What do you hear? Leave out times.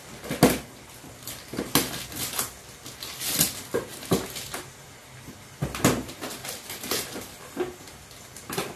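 Plastic fish bag crinkling and rustling as fingers work at the tight rubber band around its neck, with irregular sharp crackles.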